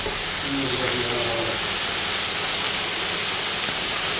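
Beef fillet and lamb loin searing in hot oil in a frying pan: a steady, even sizzle.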